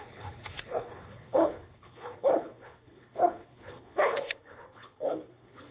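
Dogs barking repeatedly, short single barks roughly once a second, about eight in all.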